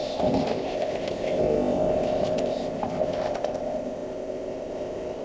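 Mini Cooper S R53's supercharged 1.6-litre four-cylinder heard from inside the cabin while driving, its note rising under acceleration and falling back after about a second. Two sharp knocks come near the start and about three seconds in.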